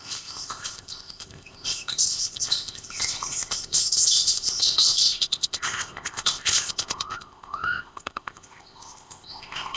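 High-pitched chirping and squealing animal calls, packed densely and loudest from about two to five and a half seconds in, followed by a quick run of clicks and then a few short, separate rising chirps.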